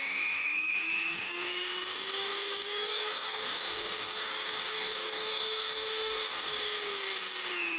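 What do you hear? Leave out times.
Ryobi EHT150V rotary tool (engraver) with its flexible shaft attached, running with no load: a steady electric motor whine.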